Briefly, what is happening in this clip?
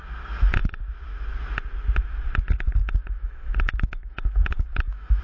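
Downhill mountain bike ridden fast over rough dirt, heard from a helmet-mounted camera: constant wind buffeting on the microphone with a dense rattle of sharp knocks and clatter from the bike over the bumps.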